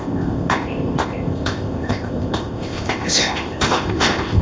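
Pepper grinder being twisted to grind black pepper, giving short clicks about twice a second over a steady low hum.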